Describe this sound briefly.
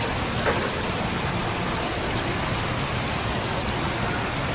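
Water falling in thin streams from a row of holes in a white plastic pipe into live shellfish tanks: a steady, unbroken splashing.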